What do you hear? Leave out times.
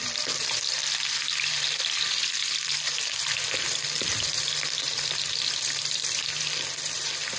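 Sliced onions and green bell pepper sizzling in hot oil with pieces of beef in a pot, stirred now and then with a spoon.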